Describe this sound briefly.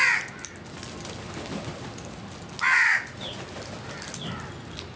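House crows cawing.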